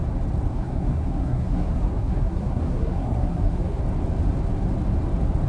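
Steady road noise heard from inside a car cruising at highway speed on rain-wet pavement: tyre and engine rumble, even throughout.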